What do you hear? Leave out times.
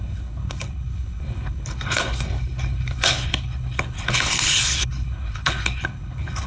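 A paperboard phone-case box being opened and handled: several sharp clicks and taps as flaps and the inner tray are worked loose.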